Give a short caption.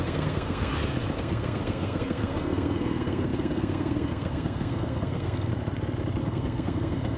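Enduro dirt bike engine heard close up, ridden off-road.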